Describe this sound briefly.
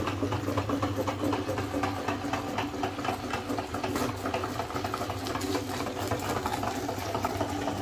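Slime squeezed through a metal meat grinder's plate, with a dense wet crackle over a steady machine hum.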